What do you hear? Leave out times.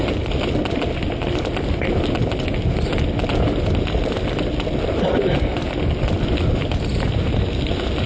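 Mountain bike rolling over a dirt and gravel track.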